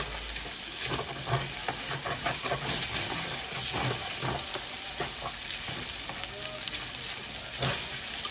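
Fried rice sizzling in a stainless steel pan on a tabletop gas burner while a metal spoon stirs it, scraping and clicking against the pan. Near the end it cuts suddenly to wind on the microphone.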